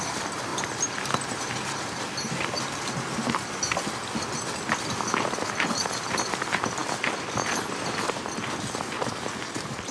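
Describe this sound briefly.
Footsteps crunching over crusted snow and ice in a steady walking rhythm.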